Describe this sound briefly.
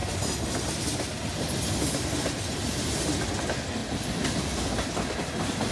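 Freight train passing close by.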